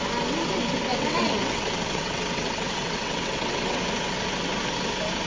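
A Mahindra SUV's engine idling steadily, with low voices in the background.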